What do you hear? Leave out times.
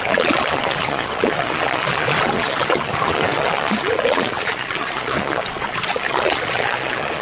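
Plastic kayak hull cutting through water, a steady rushing and lapping at the bow.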